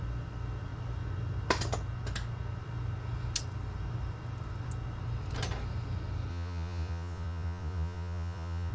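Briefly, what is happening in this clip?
A few sharp metallic clinks, like tools or metal parts being handled and set down, about half a dozen scattered through, over a steady low mechanical hum.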